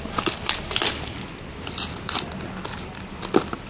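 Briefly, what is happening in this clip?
Packing tape and cardboard of a taped parcel being cut with a small blade and torn open by hand: scattered sharp rips and crackles.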